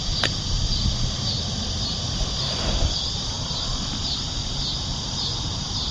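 Steady, high-pitched chorus of insects such as crickets, over a low rumble.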